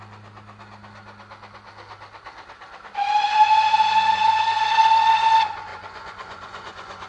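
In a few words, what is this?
steam train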